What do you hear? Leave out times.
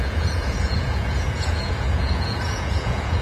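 Freight train's container wagons rolling over a railway bridge: a steady low rumble of wheels on rail.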